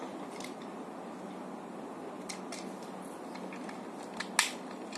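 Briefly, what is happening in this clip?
Hard plastic parts of a Tobot toy robot clicking and knocking together as they are handled and fitted on. There are a handful of sharp clicks.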